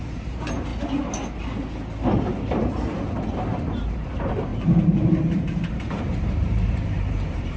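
Heavy trucks' diesel engines rumbling as they drive off a ferry over the steel loading ramp, with a few metallic knocks from the ramp. A loud rushing scrape rises near the end, like a truck's underside dragging on the ramp.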